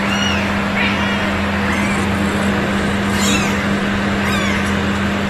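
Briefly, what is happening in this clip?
Newborn kittens mewing.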